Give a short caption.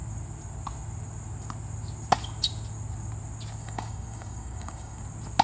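Tennis rally: sharp pops of the ball off the rackets and on the hard court.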